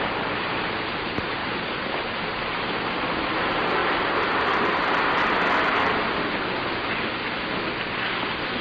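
Steady rushing noise with a rain-like hiss and no distinct events, a little louder around the middle.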